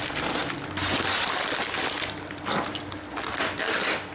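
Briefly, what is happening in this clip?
Thin plastic packing wrap being crumpled and pulled away by hand, a continuous crinkling and rustling that swells and fades irregularly.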